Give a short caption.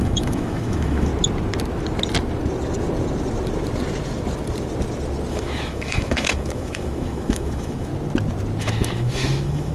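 Felt-tip marker scratching in short strokes on a whiteboard as figures are drawn, over a low rustling.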